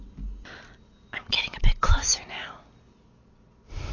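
Breathy, close-microphone whispering from a woman's voice, with two sharp pops about two seconds in.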